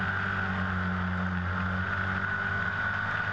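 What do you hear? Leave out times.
Dirt-track stock car's V8 engine running hard at racing speed, heard from inside the cockpit, its pitch dipping briefly a few times as it comes off the throttle and back on.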